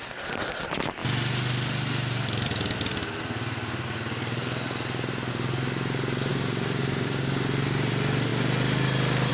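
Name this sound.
ATV engine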